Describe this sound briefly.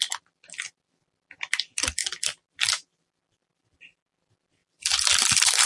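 A silicone spatula working thick whipped cream in a glass bowl.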